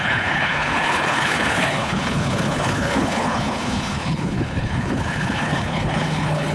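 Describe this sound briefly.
Steady highway traffic passing close by: cars, pickup trucks and semi-trucks going past at speed, a continuous rush of tyre and engine noise.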